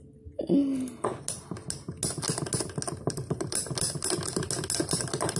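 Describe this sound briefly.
Ice cubes clinking and rattling against a tall glass as an iced coffee frappé is stirred briskly, many quick irregular clicks in a steady run.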